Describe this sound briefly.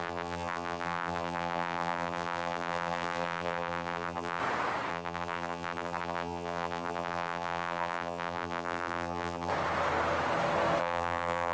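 Highway traffic: a steady wash of tyre and engine noise from passing vehicles, swelling and easing.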